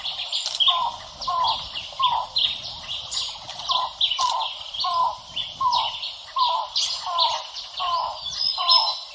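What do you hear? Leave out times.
Cuban trogon (tocororo) calling.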